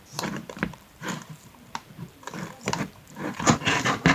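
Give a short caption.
Glad plastic food container and its snap-on lid being handled and opened, and a clump of slime pulled out and handled.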